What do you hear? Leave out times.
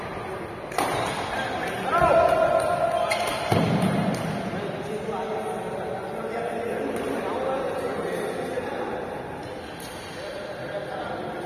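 Badminton rackets hitting a shuttlecock: several sharp cracks spaced irregularly through a rally, each echoing in the hall, with players' voices between them.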